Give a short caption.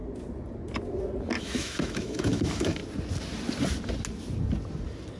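A few sharp knocks and clicks as someone gets in at the driver's seat and handles the keys.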